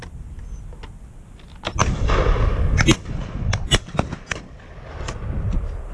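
Shotgun shots at driven pheasants: a handful of sharp reports in the middle, the loudest about two and a half and three and a half seconds in, with fainter shots and clicks around them.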